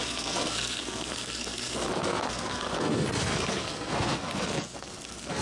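Salmon fillets searing in avocado oil in a hot cast iron skillet, a steady crackling sizzle that gets louder and more uneven about one and a half seconds in.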